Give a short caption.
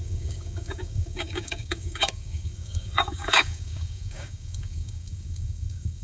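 Metal cookware knocking and clanking as a kettle and a pot are handled on the stone hearth of an open wood fire.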